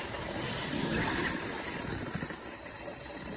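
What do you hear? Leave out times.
Freight train wagons rolling past very close, steel wheels running on the rail with a loud rumble and clatter.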